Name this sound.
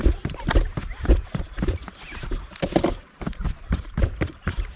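bicycle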